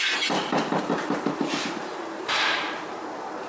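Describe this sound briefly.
Clatter during handling: one sharp knock.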